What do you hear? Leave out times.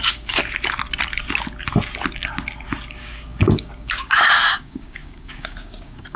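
Close-miked eating sounds: crunching and chewing with many short clicks.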